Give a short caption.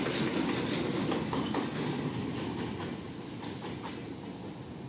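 Vietnam Railways passenger train passing over a level crossing.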